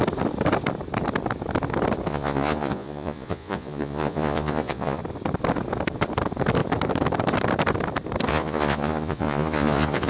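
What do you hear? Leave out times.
Loud, fluctuating rush of wind buffeting the microphone of a moving vehicle, mixed with the vehicle's road noise.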